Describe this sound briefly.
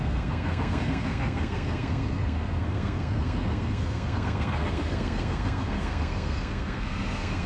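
Double-stack intermodal container cars of a freight train rolling past: a steady, loud rumble of steel wheels on rail with clickety-clack clatter.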